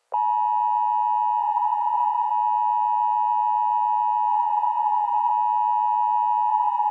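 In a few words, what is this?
EAS alert tones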